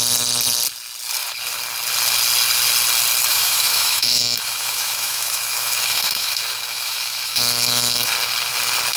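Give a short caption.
High-voltage electric arcs from a 15 kV transformer, jumping across rock to a copper plate with a steady hissing crackle.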